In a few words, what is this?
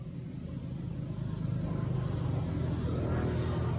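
vehicle engine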